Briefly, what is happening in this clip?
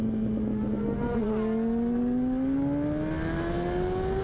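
Yamaha R1 sportbike's inline-four engine accelerating hard through the gears from the rider's seat: the pitch climbs in steps, dipping briefly at each upshift.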